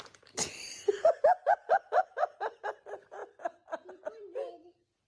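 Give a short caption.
Giggling laughter.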